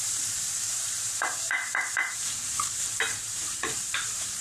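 Onions and green chillies sizzling in butter in a metal kadai while a wooden spatula stirs in red chilli powder. The spatula knocks against the pan with short ringing taps, four in quick succession a little over a second in, then a few more.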